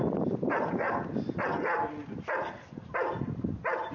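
Black shepherd dog barking steadily at a helper in a hiding blind, about seven sharp barks at roughly two a second: the bark-and-hold of protection training, where the dog guards the helper by barking without biting.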